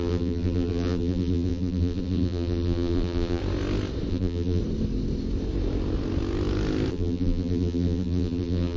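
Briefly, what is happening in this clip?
Single-cylinder four-stroke dual-sport motorcycle engine heard on board while riding, its pitch rising and falling repeatedly as the rider accelerates and eases off through the bends.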